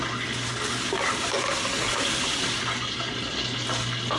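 Flour-coated chicken tenders frying in hot oil in a pan: a steady sizzle, with a few short rustles and knocks about a second in and again near the end.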